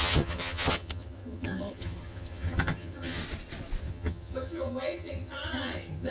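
Rustling and handling noise close to the microphone, loudest in the first second, with a few sharp clicks after it, then a quiet voice murmuring near the end.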